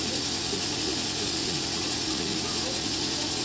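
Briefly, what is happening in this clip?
Old Mamod toy steam engine running steadily under steam, driving a Meccano model threshing machine: a continuous mechanical whirr with a steady hiss.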